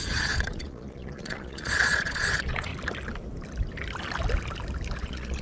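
Spinning reel being cranked during a retrieve: a mechanical whirring and ticking of the reel's gears, with a steady whine that comes on in two stretches, near the start and about one and a half seconds in.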